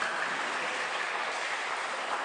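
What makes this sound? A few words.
applause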